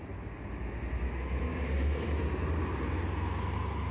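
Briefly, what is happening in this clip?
Downtown street traffic: cars and a bus passing, their engine and tyre rumble swelling and fading.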